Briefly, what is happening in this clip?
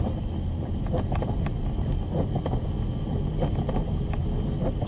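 Car cabin while driving in heavy rain: a steady low rumble of engine and tyres on the wet road, with many scattered clicks of raindrops striking the windshield.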